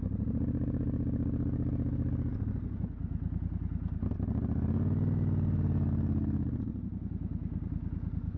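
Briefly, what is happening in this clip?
Triumph Scrambler 1200 XC's 1200 cc parallel-twin engine running at low speed while filtering through stopped traffic.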